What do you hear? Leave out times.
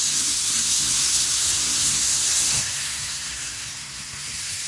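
Micro Ace N gauge model of the JR Kyushu 783 series train running on its track, making a steady hissing rush of wheels and motor.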